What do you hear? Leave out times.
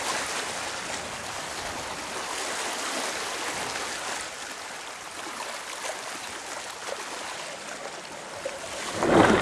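Shallow seawater splashing and lapping.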